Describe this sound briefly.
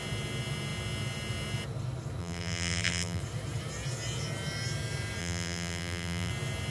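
BMW X6's electric coolant pump running during a cooling-system bleed cycle: a steady electric hum with a high whine.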